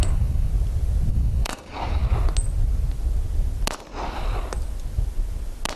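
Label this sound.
pistol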